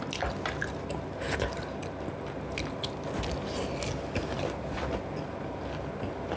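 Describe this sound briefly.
Close-miked eating of sauce-coated spicy fried chicken: biting and chewing, with pieces pulled apart by hand. Many small sharp crackles and clicks come throughout.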